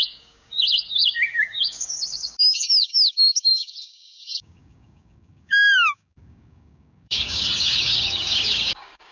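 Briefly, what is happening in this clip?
A run of different animal sounds one after another.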